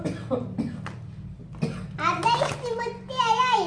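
A young child's high voice calling out and babbling, loudest in the second half, with a cough.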